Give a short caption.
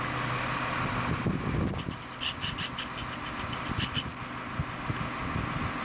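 Cummins 5.9L six-cylinder diesel engine of a 1987 Champion 710 motor grader idling steadily.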